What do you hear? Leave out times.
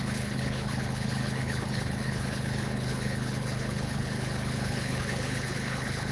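Craftsman lawn tractor engine running at a steady speed while towing a land plane over a gravel driveway.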